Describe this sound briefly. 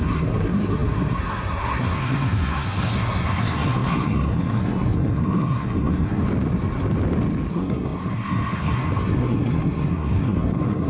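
Antonov An-124 Ruslan's four D-18T turbofan engines running at taxi power: a steady rushing jet noise with a thin, even whine.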